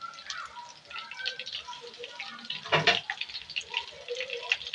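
Breaded chicken pieces shallow-frying in oil on a low flame, the oil crackling with many small pops. A single louder knock comes about three seconds in.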